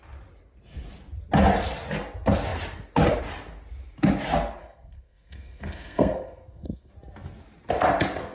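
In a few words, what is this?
wallpaper smoothing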